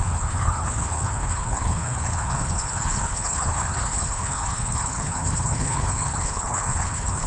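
Insects chirping in a steady high drone, over a low rumble. Both cut off abruptly just before the end.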